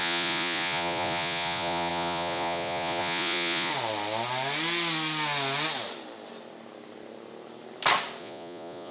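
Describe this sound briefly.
Chainsaw cutting wood in three long runs, its engine pitch rising and falling as it works under load, with a low steady running sound between the first spells.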